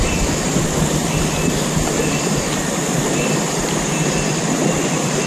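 Steady rush of a fast-flowing river running over shallow riffles, with a few faint short high chirps now and then.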